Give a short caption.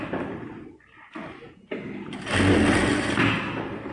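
Sewing machine stitching the seam of a cloth face mask in short runs.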